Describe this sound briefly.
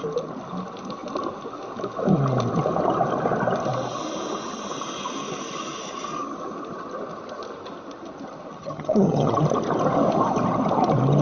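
Scuba regulator breathing underwater: slow breaths, each exhale a loud rush of bubbles and each inhale a high hiss, with a faint steady tone underneath.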